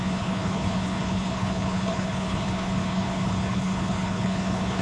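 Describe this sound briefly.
Steady cabin noise of a tour helicopter in flight, its turbine and rotor making a constant low drone with a steady higher whine.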